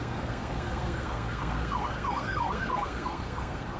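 A faint siren wailing up and down, about two sweeps a second. It fades in about a second in and dies away near the end, over a low steady hum.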